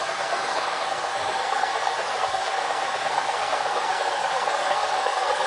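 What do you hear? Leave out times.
Electric drive motor of a radio-controlled model yacht whining steadily with a buzzy rattle while it pushes a stranded model boat.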